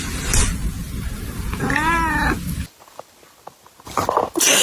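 A cat gives one short meow about two seconds in, its pitch rising then falling, over a low rumble. A sharp click comes about half a second in, and a burst of noise starts near the end.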